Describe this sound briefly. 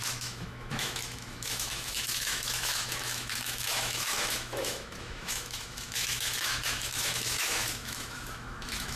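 Foil trading-card pack wrappers crinkling and tearing as they are opened by hand, in irregular bursts of crackling.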